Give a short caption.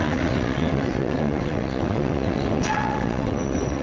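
Ferry engines running at the pontoon, a steady low drone under general landing-stage noise.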